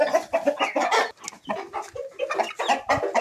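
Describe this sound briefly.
Chickens clucking in many short, repeated calls while they feed on scattered grain.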